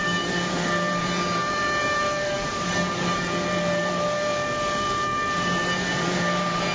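Ceramic end mill cutting an Inconel turbine blade at high speed on a Starrag LX 251 five-axis machining centre: a loud, steady whine of several held tones over a hiss. A lower hum swells in and out a few times.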